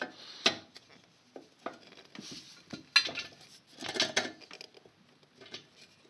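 Basin wrench clicking and scraping against the metal nut under a tap as it is fitted and turned to tighten the loose tap, in irregular short bursts with sharp clicks between quieter gaps.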